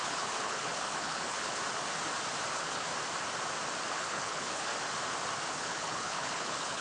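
Small waterfall pouring into a rocky stream pool: a loud, steady rush of running water.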